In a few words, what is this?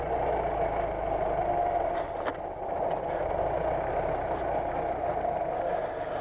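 car engine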